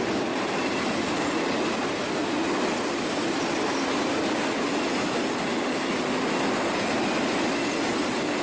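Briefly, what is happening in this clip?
Container freight train wagons rolling past close by: the steady, loud running noise of steel wheels on the rails, with a faint high wheel squeal.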